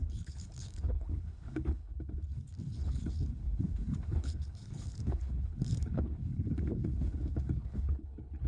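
Strong wind buffeting the microphone in a heavy, fluttering low rumble, with short bursts of higher hiss coming and going, aboard a small inflatable boat on a choppy sea.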